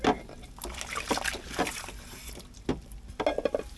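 Dishes being washed by hand in a stainless steel sink of soapy water: water sloshing and splashing, with irregular knocks of dishes against each other and the sink, the loudest about three and a half seconds in.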